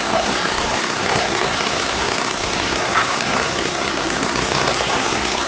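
Small multirotor drone's propellers whirring steadily in flight, a constant buzz with several held tones. A brief sharp sound cuts in once, about three seconds in.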